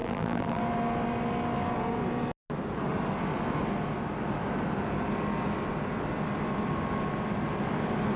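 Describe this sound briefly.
Subaru BRZ's naturally aspirated flat-four, through a catless exhaust and unequal-length header, pulling hard under full throttle from inside the cabin.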